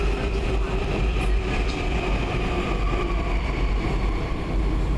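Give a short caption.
Subway train braking into a station: a steady low rumble under several electric motor whines that glide slowly down in pitch as it slows.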